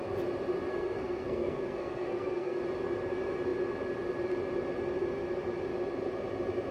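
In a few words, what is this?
train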